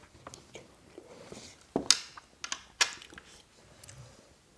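Close-miked eating of a noodle salad: chewing and mouth noises, with two sharp smacks about two and three seconds in.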